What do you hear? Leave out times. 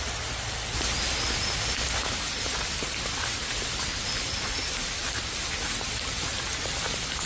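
Steady heavy rain falling on forest foliage.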